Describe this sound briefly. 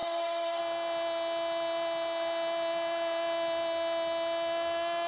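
A football commentator's long drawn-out goal cry, "gooool".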